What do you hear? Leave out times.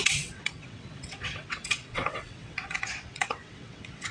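Hand tools and metal parts clinking and tapping as a headlight is bolted onto a bicycle's front mudguard mount: scattered clicks and clinks.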